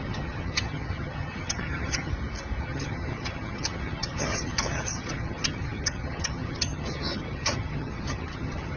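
Close-miked chewing and lip smacking: a string of sharp, wet mouth clicks, about two a second, as a person chews a mouthful of braised pork and rice.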